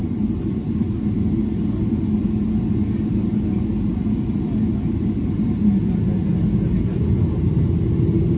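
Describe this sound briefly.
Boeing 777-300ER's GE90 engines heard from inside the cabin, spooling up to takeoff thrust.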